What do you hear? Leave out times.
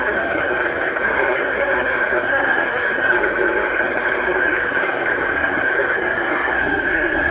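Motorcycle engine idling.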